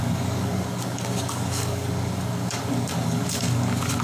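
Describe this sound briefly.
Hands folding sambusa pastry wrappers and setting the pastries on a glass tray: scattered soft clicks and taps over a steady low hum.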